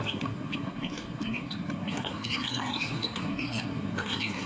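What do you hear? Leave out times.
A group of newly hatched domestic chicken chicks peeping continuously, many short high chirps overlapping one another, over a low steady hum.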